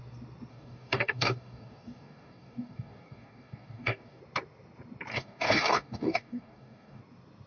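Sharp plastic clicks as the two detachable antennas of a Linksys WMP600N wireless card are handled, two taps about four seconds in as they are set down on a wooden table, then about a second of rustling scrape from the box's molded cardboard insert being handled.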